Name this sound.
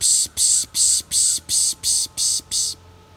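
animal call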